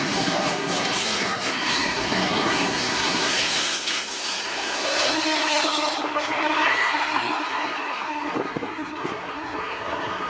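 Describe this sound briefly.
A BNSF unit grain train's covered hopper cars rolling past close by, the steel wheels clacking and knocking over the rail joints.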